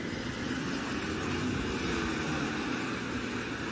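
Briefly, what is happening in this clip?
Suzuki Grand Vitara 4x4's engine revving up and down as the SUV ploughs through mud and standing water, its tyres throwing up muddy water.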